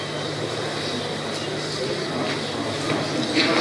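Indistinct murmur of voices in a large hall over a steady low electrical hum, with no clear speech.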